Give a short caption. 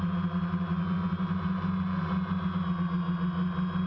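DJI Phantom quadcopter's electric motors and propellers in flight, heard from the GoPro mounted on the drone itself: a loud, steady buzzing drone with a strong low hum.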